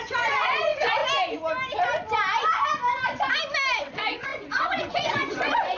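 A group of children all talking and calling out over one another in excited chatter, with high voices sweeping up and down in pitch.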